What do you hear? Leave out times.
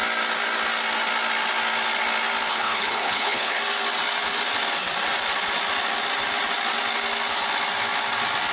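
Handheld power tool running steadily against a rusted screw in the lid of a 19th-century cast iron coffin, its motor whine mixed with a loud hiss of metal being worked.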